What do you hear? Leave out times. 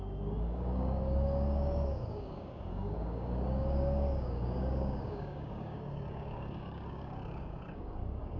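Tourist boat's engine running with a steady drone.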